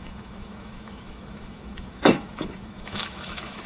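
Raw tomahawk steak handled on a wooden cutting board: one sharp knock about two seconds in, with faint clicks around it.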